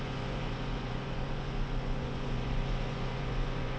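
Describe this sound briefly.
Steady aircraft turbine noise on a military airfield ramp: a constant hum with several held tones under a hiss.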